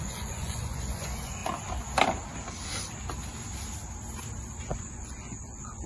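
Steady high-pitched insect chirring over a low outdoor rumble, with one sharp click a little under two and a half seconds in and a few fainter ticks.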